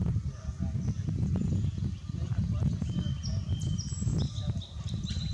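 A steady low rumble throughout, with several short, thin, high bird notes in the second half.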